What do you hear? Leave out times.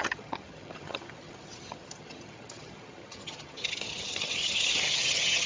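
Food sizzling loudly in a small pan held over the fire of a wood-burning twig stove.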